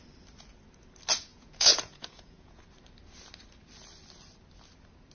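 Clear plastic film on a new smartphone crinkling and rustling as the phone is handled, with two sharp, louder crackles about one and one and a half seconds in, then lighter rustles and small clicks.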